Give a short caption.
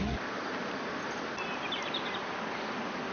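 Heavy seismic-survey trucks and a van driving past on a wet road.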